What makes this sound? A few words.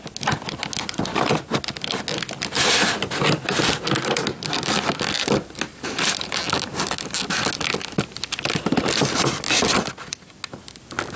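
plastic packaging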